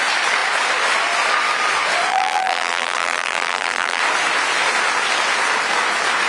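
Crowd applauding steadily, with a couple of brief calls from the audience about one and a half seconds in.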